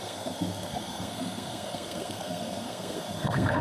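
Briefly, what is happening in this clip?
A scuba diver breathing underwater, heard through the camera housing over a steady hiss.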